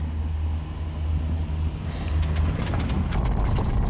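Doppelmayr detachable quad chairlift's haul rope and chair grip passing over a line tower's sheave train: a steady low rumble, then a rising run of clattering clicks in the last second or two as the grip rolls over the sheaves.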